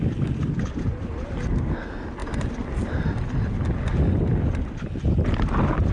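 Wind buffeting the microphone over the rumble of an e-mountain bike's knobby tyres rolling fast down a dirt singletrack, with frequent short rattles and clicks from the bike and loose gravel.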